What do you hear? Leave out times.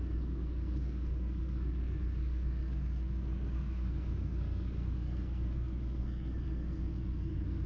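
Steady low mechanical drone with a few fixed low pitches, holding level throughout.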